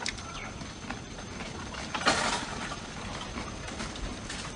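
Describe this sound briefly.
Eating sounds: scattered clicks and crackles of cooked shrimp being peeled by hand and chewed.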